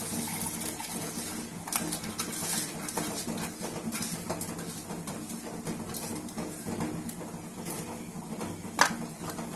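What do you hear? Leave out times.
Dry whole spices (red chillies, coriander seed, fennel, star anise, bay leaves) rattling and pattering as they are tipped from a steel plate into a steel mixer-grinder jar, with clinks of metal on metal.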